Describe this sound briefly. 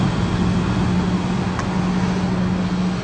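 Steady running noise of a moving public-transport vehicle heard from inside the cabin.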